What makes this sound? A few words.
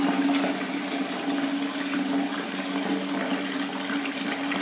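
water tap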